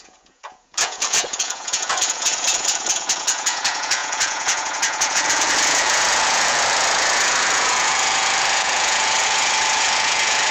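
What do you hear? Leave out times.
Honda-engined three-phase portable generator starting.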